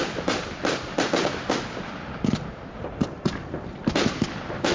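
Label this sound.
fireworks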